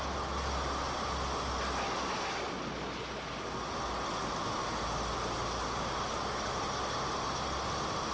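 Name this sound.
noise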